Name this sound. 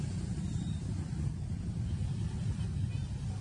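background noise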